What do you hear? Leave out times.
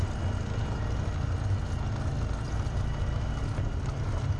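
Off-road vehicle's engine running steadily while driving along a dirt trail, a heavy low rumble at an even level with a faint steady whine above it.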